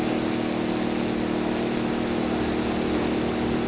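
Remote-controlled rescue buoy's motor running steadily at speed as it tows a person through the sea: a low, even hum over a rushing noise.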